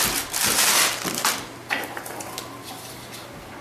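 Plastic packaging rustling and crinkling for about a second and a half as a clear plastic food-processor bowl is unwrapped and handled, followed by a few faint clicks and taps of plastic parts.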